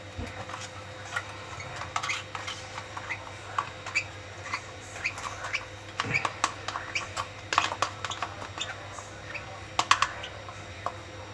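Baby lovebird chicks making short, squeaky food-begging chirps and squawks in a rapid, irregular series, a few a second, while being hand-fed.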